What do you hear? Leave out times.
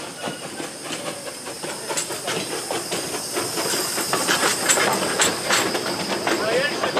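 Heritage steam train passing at close range.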